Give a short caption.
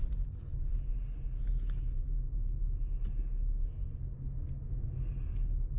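Car on the move: a steady low rumble of engine and road noise.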